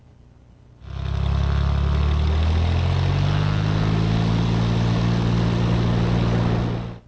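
Cessna 182RG's Lycoming engine and propeller at takeoff power, heard from outside the airplane, with the pitch rising as it comes up to full power and then holding steady. It starts abruptly about a second in and cuts off abruptly about seven seconds in.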